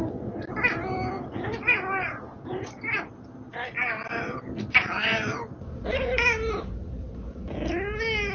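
Domestic tabby cat meowing over and over at a sleeping person to wake her: a string of drawn-out, speech-like meows about a second apart, each rising and falling in pitch, that read as 'Mooom' and 'come on'.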